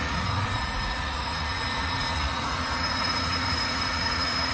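Electric heat gun running steadily: an even blowing hiss with a low hum and a thin high whine.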